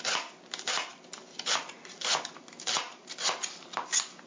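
Chef's knife thinly slicing a Korean leek (daepa) on a plastic cutting board, each cut ending in a sharp knock on the board, at about two to three cuts a second.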